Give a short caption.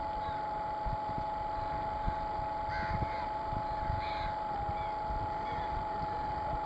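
Battery-powered radio-controlled model boat's electric motor whining at a steady pitch, heard from a camera on board, over a low rough rumble of water and wind against the hull.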